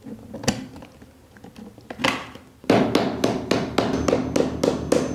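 Claw hammer tapping a profile strip down onto the edge of a melamine-faced particleboard shelf panel, seating the strip's small tab in the panel's groove. After a couple of single clicks, a quick, even run of light taps, about four a second, starts about two and a half seconds in.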